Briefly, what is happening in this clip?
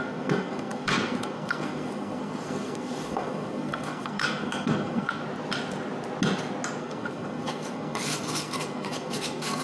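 Wooden rolling pin with rubber thickness bands rolling sugar cookie dough on a floured wooden table, with irregular knocks and clacks as it is pushed and lifted.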